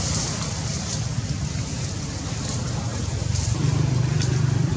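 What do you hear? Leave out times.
Steady low rumble of a running motor-vehicle engine, with a hum and some hiss above it.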